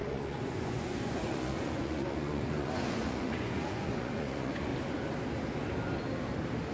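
Indoor shopping-mall ambience: a steady low rumble of air handling and echoing hall noise, with faint, indistinct voices in the background.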